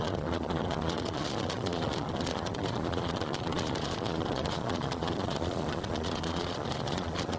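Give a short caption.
Motorcycle riding at a steady cruising speed: the engine running evenly under strong wind noise on the microphone.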